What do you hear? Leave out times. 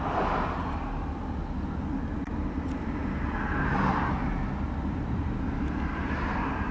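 Road noise and engine hum heard from inside a moving car: a steady low rumble with four brief swells of louder rushing noise.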